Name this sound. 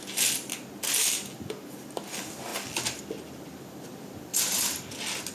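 LEGO bricks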